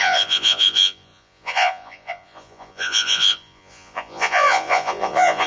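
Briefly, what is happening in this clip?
Chickens calling in three bouts.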